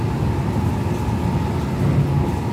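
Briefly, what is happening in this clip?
Running noise inside a Tokyo Metro 18000 series electric train: a steady rumble of the wheels on the rails with a steady whine on top.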